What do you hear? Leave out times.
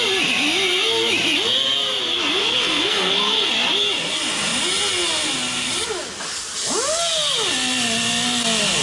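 Pneumatic cutoff wheel ('muffler cutter') whining as it cuts through a car's steel quarter panel, with a steady hiss above the whine.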